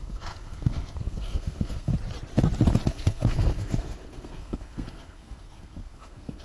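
Hoofbeats of a grey horse cantering on a sand arena surface. They are loudest as it passes close a little under three seconds in, then grow fainter as it heads away to the jump.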